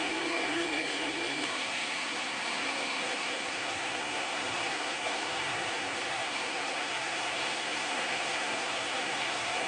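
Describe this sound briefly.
CNC Tensilkut III milling machine running steadily as its spindle and end mill cut a wood composite blank, with no chip vacuum running.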